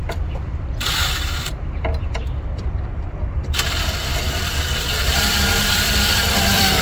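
DeWalt cordless drill/driver running under load as it drives a fastener: a short half-second run about a second in, then a longer continuous run from about three and a half seconds in.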